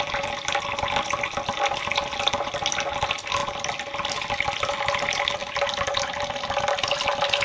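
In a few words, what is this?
running water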